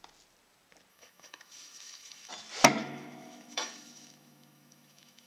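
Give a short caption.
Steel palette knife scraping and picking up oil paint on a palette.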